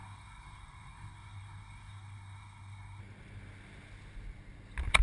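Inflatable boat moving slowly at sea: a low engine hum under wind and water hiss. About four and a half seconds in, a quick run of six or seven loud knocks and thumps.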